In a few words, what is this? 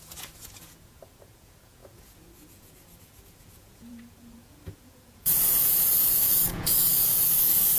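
spray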